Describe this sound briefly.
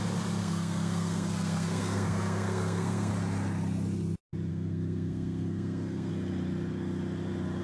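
Off-road 4x4 engines running under load through muddy ruts and puddles, across a series of cut-together clips.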